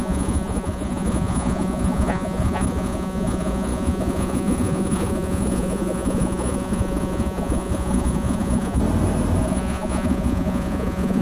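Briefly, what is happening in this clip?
Laser cutting machine running: a steady whirring rush of its fans and extraction.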